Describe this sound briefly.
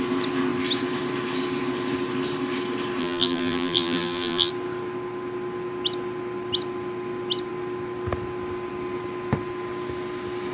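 Hatching chicken chick peeping from its pipped egg: about seven short, high, falling peeps, a few in quick succession, over a faint steady hum.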